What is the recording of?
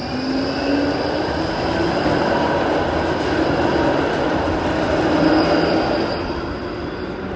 Soundscapes > Urban
Tram passing Recording 36
Rail, Train, Tram